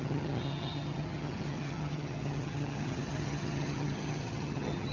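Street traffic: a steady low engine rumble from vehicles on the road.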